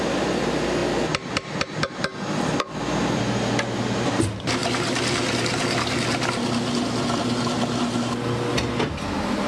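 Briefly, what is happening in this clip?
A Vitamix blender's motor runs with a steady whine.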